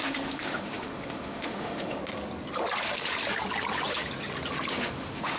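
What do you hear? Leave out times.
Dog splashing in the water of an inflatable paddling pool.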